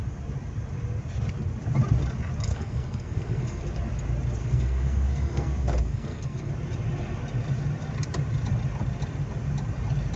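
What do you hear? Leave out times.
Steady low rumble of a car driving, heard from inside the cabin, with a few light clicks and knocks.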